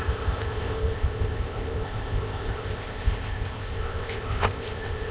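CRRC Qishuyan diesel locomotives running close by: a steady low engine rumble with a constant hum held over it, unchanged throughout, as one locomotive rolls slowly in on the next track.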